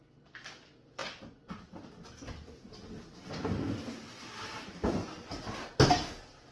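Knocks and clatters of a Weber Smokey Joe kettle grill's parts being unboxed and handled, with a stretch of rustling in the middle. The loudest knock comes about six seconds in.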